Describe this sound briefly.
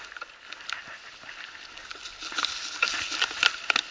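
Electric bicycle riding over a forest dirt trail: tyres crunching and bike parts clicking and rattling, with the rolling noise growing steadily louder as the bike picks up speed from a standstill to over 30 km/h.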